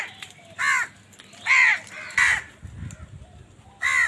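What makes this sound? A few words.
crow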